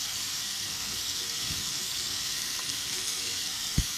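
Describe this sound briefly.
Sliced mushrooms and onions sizzling in a stainless steel pan.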